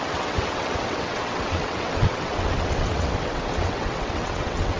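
Steady hiss of melting snow dripping off a roof, with a low, gusting rumble of wind on the microphone from about halfway through.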